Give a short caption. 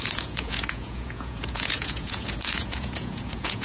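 A hamster crunching and nibbling a crisp pink wafer biscuit up close: quick, irregular crisp crackles of small bites.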